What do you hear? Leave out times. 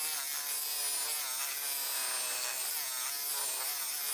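Craftsman reciprocating saw cutting through a wooden post, the motor running with a wavering pitch as the blade bites.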